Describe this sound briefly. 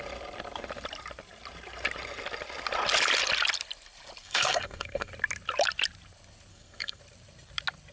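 Water sloshing, gurgling and splashing around a jet ski's hull and a half-submerged camera as the lens dips in and out of the water, with loud sudden splashes several times.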